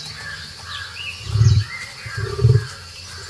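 Wild birds chirping in short falling notes, broken by three loud, short, low booming sounds about a second apart.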